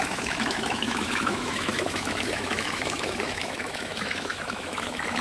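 Small garden fountain: thin jets of water spouting from a frog statue and a pipe, splashing and trickling steadily into a shallow pool, easing off a little near the end.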